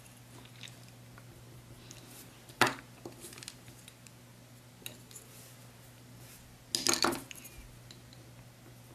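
Coloured pencils clicking against each other and the desk as they are put down and picked up: one sharp click about two and a half seconds in, then a short clatter of several clicks about six and a half seconds in, over a low steady hum.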